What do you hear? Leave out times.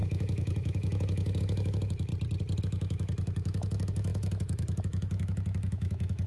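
Ducati SuperSport's 937 cc L-twin idling steadily through an Austin Racing aftermarket exhaust, loud and even.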